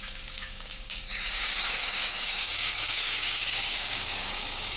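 Pork rib pieces crackle lightly in hot oil in a clay cazuela. About a second in, tomato and dried-chile salsa hits the hot oil and the pan sizzles loudly, easing off near the end.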